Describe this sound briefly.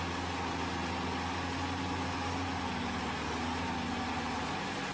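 Engines of a Blaw-Knox PF-161C asphalt paver and the dump truck feeding it running steadily.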